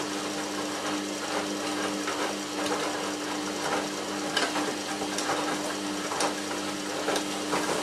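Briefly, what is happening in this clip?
Samsung Ecobubble WF1804WPU front-loading washing machine tumbling its load in the cold main wash. A steady motor hum comes with water and laundry sloshing and clicking in the drum.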